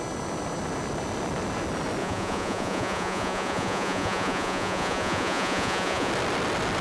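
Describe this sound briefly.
Airflow noise over a Ranger 2000 RC plane's onboard camera microphone in flight, a steady rushing hiss.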